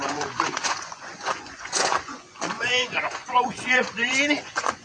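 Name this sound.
truck engine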